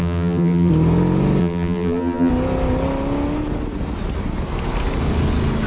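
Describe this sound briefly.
Car engine on an autocross run, revving up hard and easing off again and again.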